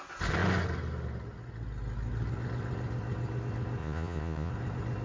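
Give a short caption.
Supercharged 6.2-litre LT1 V8 of a C7 Corvette Stingray being started.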